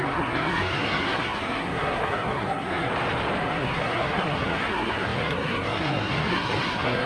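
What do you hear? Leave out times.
Diesel train running along the track, a steady noise of engine and wheels from a film's soundtrack.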